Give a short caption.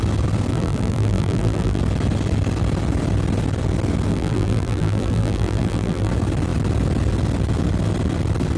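Helicopter engine and rotor running steadily in flight, heard from inside the passenger cabin as a loud, even drone with a strong low hum.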